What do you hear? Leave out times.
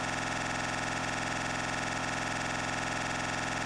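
A steady, unchanging hum made of many fixed tones at low level, with no speech.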